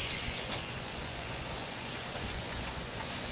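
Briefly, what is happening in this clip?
Insects trilling steadily: one continuous high trill with short breaks, and a finer, rapidly pulsing buzz above it. A few faint taps and soft brushing sounds come through underneath.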